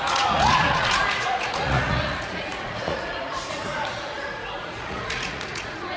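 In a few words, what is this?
gymnast landing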